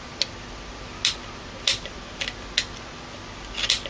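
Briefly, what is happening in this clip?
Kitchen scissors snipping through a young yellowtail (inada) to cut away its head and guts.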